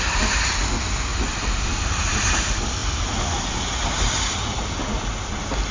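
LMS Princess Coronation class steam locomotive 46233 'Duchess of Sutherland' moving slowly, with a steady hiss of steam from its open cylinder drain cocks over a low rumble.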